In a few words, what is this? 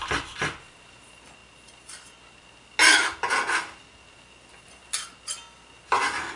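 knife chopping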